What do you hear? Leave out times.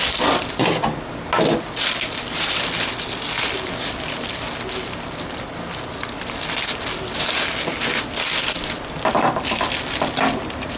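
Hands handling a plastic-framed electric bug zapper and its packing: irregular clicks and knocks against the housing, a few of them sharp and loud, with crinkling.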